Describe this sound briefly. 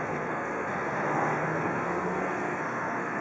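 Steady outdoor noise of road traffic and moving river water, with a low, even engine hum underneath.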